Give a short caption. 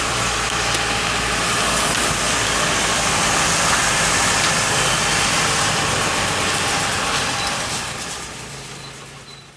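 Engine and road noise heard from inside a moving vehicle, a steady low hum with a rushing sound.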